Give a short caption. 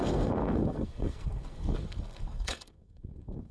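Wind buffeting the microphone of a camera on a small boat at sea, a steady low rumble with choppy water against the hull.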